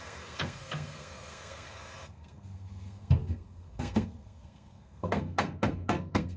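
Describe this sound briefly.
Hammer and chisel knocking old sound-deadening mat off a Toyota AE86 Corolla's sheet-metal floor pan: a few scattered knocks.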